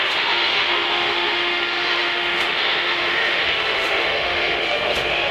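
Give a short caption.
Boeing 767's twin turbofan engines spooling up for takeoff.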